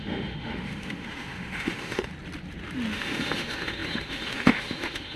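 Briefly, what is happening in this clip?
Wet dead leaves rustling and crackling as hands rummage through them.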